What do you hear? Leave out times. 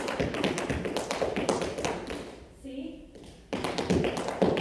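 Tap shoes' metal taps striking a hard studio floor in fast, continuous runs of a repeated tap step, as the step is pushed to top speed.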